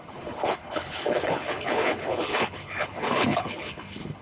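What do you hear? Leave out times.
Cardboard box being opened and handled: irregular rustling and scraping of the flaps, with a few sharper knocks.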